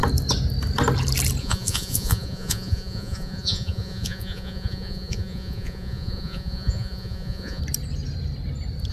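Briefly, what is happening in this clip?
Insects trilling: one steady, high, unbroken tone over a low steady rumble.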